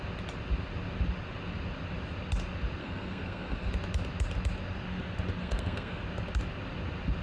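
Typing on a computer keyboard: about a dozen sparse, irregular keystroke clicks, a few louder than the rest, over a steady low hum.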